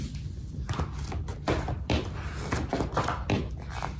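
Irregular light taps and knocks, about a dozen, starting about a second in: handling noise from a picture book being opened and its pages turned.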